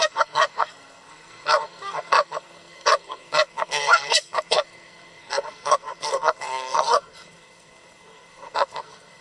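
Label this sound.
goose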